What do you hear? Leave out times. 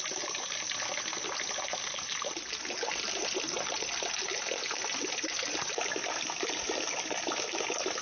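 Steady running water, trickling and splashing without a break, with a thin high steady whine above it.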